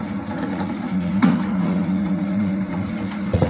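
Electric pad printing machine running with a steady motor hum, a sharp mechanical click about one and a half seconds in and two more clicks near the end as the pad head and ink cup cycle.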